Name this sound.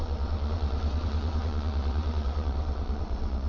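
locomotive engine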